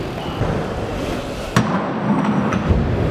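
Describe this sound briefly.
BMX bike tyres rolling on skatepark ramps, with several sharp clacks of bikes landing and hitting the obstacles.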